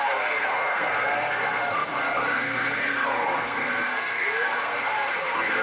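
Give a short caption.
Galaxy radio's speaker playing unintelligible voices of distant stations, with wavering, garbled pitch, over a steady hiss of static.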